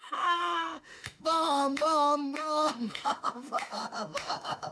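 A man laughing hard, first in drawn-out, wavering whoops and then in short, quick bursts.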